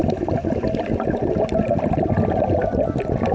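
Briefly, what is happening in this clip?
Scuba divers' regulators letting out exhaled air bubbles, heard underwater as a continuous irregular crackling burble.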